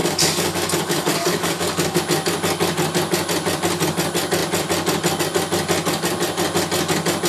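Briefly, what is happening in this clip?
CNY E900 computerized embroidery machine stitching a design: a rapid, steady chatter of needle strokes.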